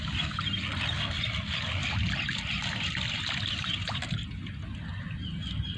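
Water lapping and trickling against a small boat's hull, over a low steady rumble, with a few faint clicks.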